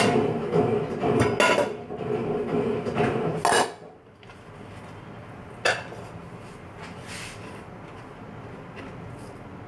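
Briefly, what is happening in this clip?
Kitchen cookware and utensils being handled: pots, pans and cutlery clatter and clink, with several sharp knocks.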